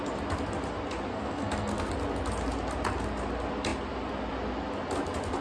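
Fingers typing on a laptop keyboard: light key clicks at an irregular pace, over a steady low hum.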